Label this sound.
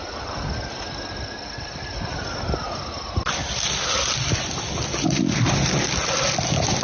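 brush rustling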